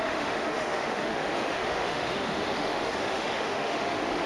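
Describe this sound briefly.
R32 subway train pulling out of an underground station and running past the platform.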